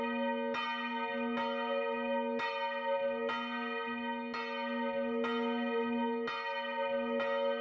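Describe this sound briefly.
Large bronze church bell swung by hand on a rope.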